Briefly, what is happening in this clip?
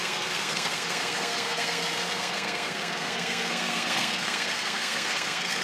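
Fire truck's diesel engine idling steadily, a continuous drone with a steady hum.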